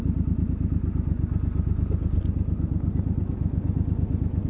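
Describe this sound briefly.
Triumph Scrambler 1200 XC's 1200 cc parallel-twin engine, close-miked and unsilenced by narration.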